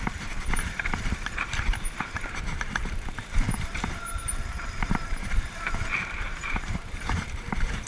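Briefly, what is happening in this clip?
Mountain bike rattling down a rough dirt trail: tyres crunching over dirt and roots.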